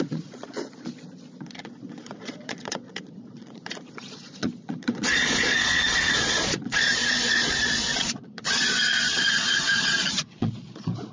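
Cordless drill drilling into a dashboard panel, running in three short bursts of about two seconds each with brief pauses between, after a few seconds of light clicks and handling.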